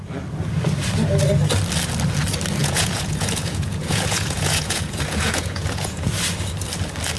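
Small hand trowel scooping and scraping through potting soil in a plastic-lined basket, the plastic liner crinkling, over a low steady hum. The irregular scratchy rustles start about half a second in.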